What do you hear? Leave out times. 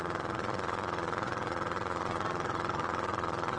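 Outrigger boat's inboard engine running steadily under way, an even, constant-pitch engine sound with no change in speed.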